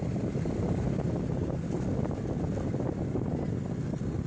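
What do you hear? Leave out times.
Small motorcycle engine running steadily while riding, heard from the pillion seat with wind rumbling on the microphone.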